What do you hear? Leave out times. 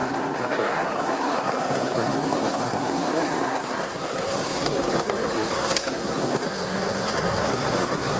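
Skateboard wheels rolling loudly and steadily over rough pavement.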